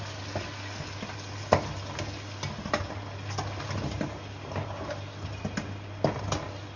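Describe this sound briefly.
Sliced onions sizzling in hot oil in a karahi as they fry toward light brown, stirred with a steel spatula that clinks and scrapes against the pan at irregular moments.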